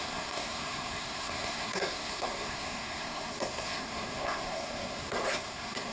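Metal ladle knocking against the side of an aluminium pot of boiling soup while stirring, about six sharp clinks a second or so apart, the loudest about two-thirds of the way in, over a steady low hiss.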